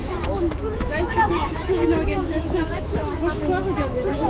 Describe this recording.
The "Musée de Sèvres" station. A group of children is climbing the stairs. A train is arriving, people is going inside and the train leaves.